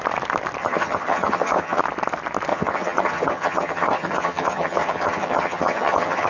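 Audience applauding, with one pair of hands clapping close by in a steady run of sharp claps, several a second, over the wash of the rest of the crowd.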